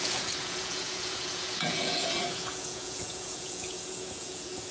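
Hot oil sizzling steadily as moong dal bhalla fritters fry in a pan. About two seconds in, a single sharp metallic clink with a short ring, as the steel slotted spoon knocks against the pan.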